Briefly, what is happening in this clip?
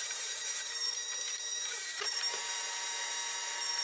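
Electric power tools running with a steady motor whine, switching between tools as they cut into a 3/4 in MDF sheet.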